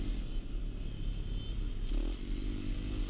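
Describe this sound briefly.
Single-cylinder 125 cc motorcycle engine under way.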